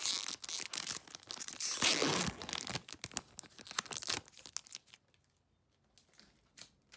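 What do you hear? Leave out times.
Foil wrapper of a Magic: The Gathering Kaldheim set booster pack crinkling and tearing as it is ripped open by hand.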